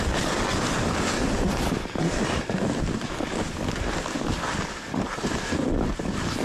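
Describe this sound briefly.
Wind buffeting the microphone of a skier moving downhill, mixed with skis hissing and scraping over snow. It swells and dips unevenly, with a few sharp scrapes.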